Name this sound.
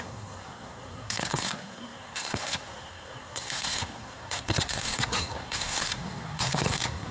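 welding arc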